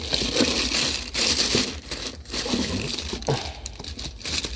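Thin plastic wrapping crinkling and rustling irregularly as a wrapped unit is handled and lifted out of a cardboard box.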